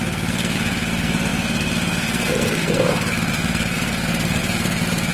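Small gasoline engine of a suction gold dredge running steadily at a constant speed.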